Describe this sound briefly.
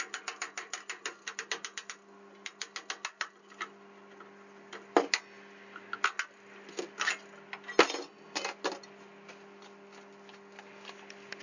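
Hand tools clicking and clinking against the motorcycle's engine crankcase and its nuts and studs during assembly.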